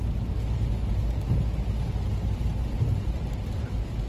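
Inside a moving car on a wet road in the rain: a steady low rumble of tyres and engine with a hiss of rain and spray.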